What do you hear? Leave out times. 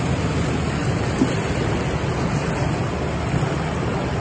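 Steady rush of churning outflow water below a concrete dam wall.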